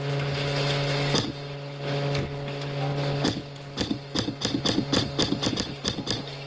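Airsoft guns firing: single sharp shots about two seconds apart, then a fast string of shots at about five a second near the end. Under them runs a steady low hum.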